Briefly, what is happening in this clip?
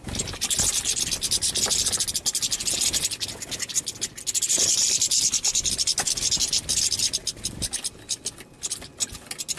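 European goldfinches singing.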